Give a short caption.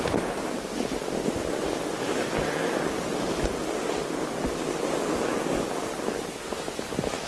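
Fat tires of a towed e-bike rolling through snow, a steady rushing crunch.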